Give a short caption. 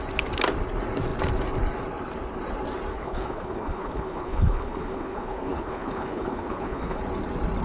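A vehicle running steadily: a constant hum holding several fixed tones.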